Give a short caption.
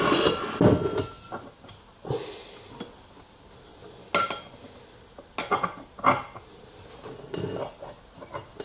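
Steel pipe sections, a steel shaft and flat discs being handled and fitted together on a metal bench top: scattered clinks and knocks.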